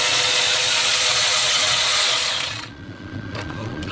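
Cordless power tool running steadily with a motor whine as it backs out a 10 mm bolt on the pump bracket, stopping about two and three-quarter seconds in.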